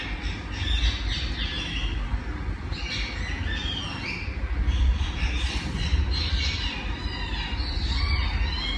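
Indian ringneck parakeet chirping and chattering in many short, high calls that come in quick runs all through, over a low steady rumble.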